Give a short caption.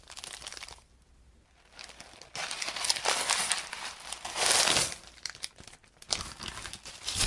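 Plastic bags crinkling and rustling as hands squeeze, open and empty them.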